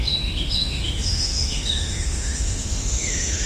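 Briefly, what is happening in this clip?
Songbirds singing in a spring forest.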